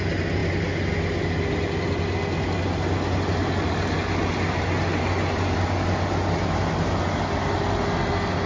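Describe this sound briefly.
Claas Lexion 8900 combine harvester working in barley.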